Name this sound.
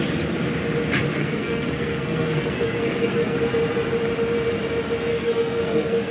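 truck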